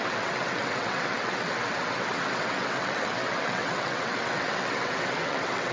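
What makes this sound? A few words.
noise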